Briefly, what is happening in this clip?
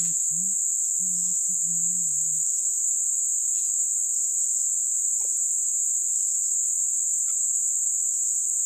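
Steady, high-pitched insect chorus that runs on without a break.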